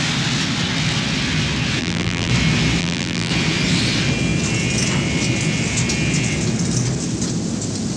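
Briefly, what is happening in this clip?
Steelworks melt-shop noise: a loud, steady industrial rush and rumble while molten steel is poured from a ladle.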